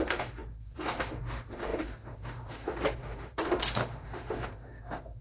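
Plastic toy cars being handled and moved about, with irregular knocks and clatters.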